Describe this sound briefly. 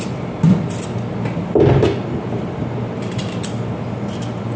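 A kitchen knife scraping the skin off a carrot in quick short strokes.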